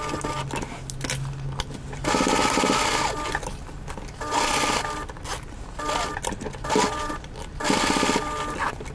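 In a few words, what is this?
sewing machine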